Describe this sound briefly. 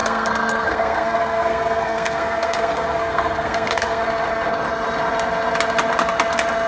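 Hydraulic press running with a steady hum while a plastic bottle is squeezed under the ram.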